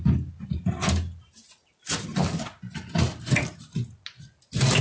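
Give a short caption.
Irregular knocks and thunks of particleboard cabinet panels being handled and fitted together on a homemade feeder box.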